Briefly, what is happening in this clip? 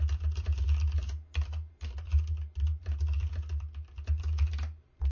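Typing on a computer keyboard.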